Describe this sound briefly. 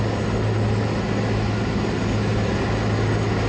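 Diesel engines of a convoy of Plasser track maintenance machines running as they travel along the rails, with a steady low engine hum. The sound grows steadily louder as they approach.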